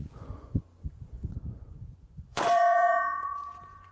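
A single 9mm pistol shot from a Glock 17 Gen 5 about two and a half seconds in, with the struck steel silhouette target ringing in several clear tones that die away over about a second and a half.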